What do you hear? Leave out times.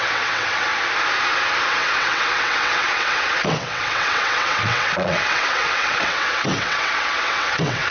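A hammer strikes Life Saver candies set on a bench vise.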